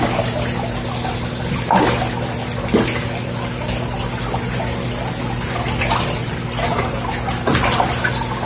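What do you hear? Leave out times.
Tambatinga fish feeding on pellets at the surface of a water tank, with irregular splashes and slurps.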